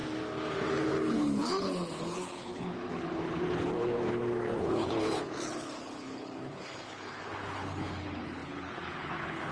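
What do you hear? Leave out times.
Historic race cars, among them a Ford Mustang Shelby and a BMW M3 E30, passing one after another through a bend. Their engines rev up and drop back through gear changes, each car's sound swelling and fading as it goes by.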